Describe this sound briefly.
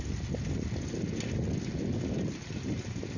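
Wind buffeting the microphone of a phone moving along an asphalt road.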